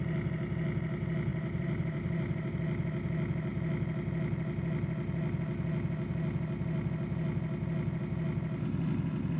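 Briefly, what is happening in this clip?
Simulated tank engine running steadily, from an RC model tank's sound unit.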